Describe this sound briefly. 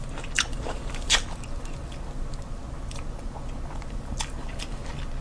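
Close-miked eating sounds: chewing and biting on seafood-boil food such as corn on the cob and peeled shrimp, with scattered short, sharp clicks and crackles.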